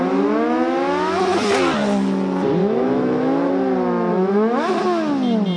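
Inline-four superbike engines revving as motorcycles ride by. The pitch climbs and drops several times, with sharp swells about two seconds and five seconds in.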